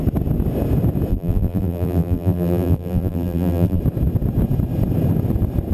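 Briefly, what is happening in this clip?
Boat's outboard motor idling low.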